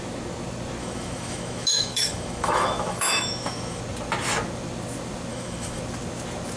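A metal spoon clinking against the stainless saucepan and then set down in a small bowl. A few sharp, ringing clinks and scrapes come between about one and a half and three seconds in, and a softer clink follows a second later.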